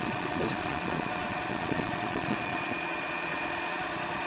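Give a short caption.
Ford 6.0L V8 turbo diesel engine idling steadily.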